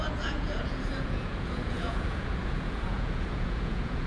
和平公園, 空軍十四村 Hsinchu City - in the Park
in the Park, traffic sound, Birds sound, Old community after demolition into a park, Binaural recordings, Sony PCM D100+ Soundman OKM II
21 September 2017, 07:47